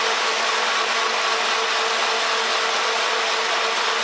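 Electric stand mixer running steadily at medium speed, beating mascarpone: an even motor whir with a faint steady hum.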